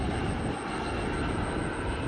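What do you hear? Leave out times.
Airbus A321ceo airliner on final approach passing low overhead.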